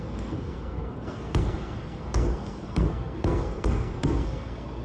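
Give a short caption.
Boxing gloves punching a Century heavy bag.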